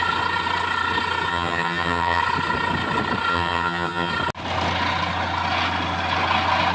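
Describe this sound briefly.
Truck-mounted borewell drilling rig running steadily: a constant low engine drone with steady high tones from the air compressor and drilling gear over a rushing noise.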